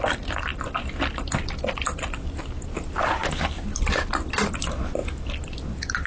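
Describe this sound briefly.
Close-miked crunching and chewing of mantis shrimp.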